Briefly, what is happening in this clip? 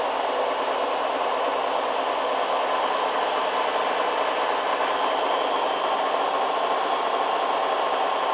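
Hoover DYN 8144 D front-loading washing machine spinning at high speed. A high motor whine climbs slowly in pitch over a steady rushing sound from the drum.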